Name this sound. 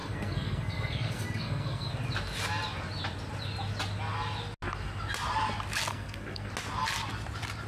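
machete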